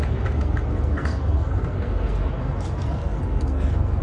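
Steady low outdoor rumble, with light scattered crunches and clicks of feet and dog paws on wood chips.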